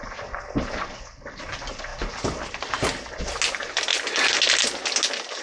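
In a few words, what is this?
cooking pot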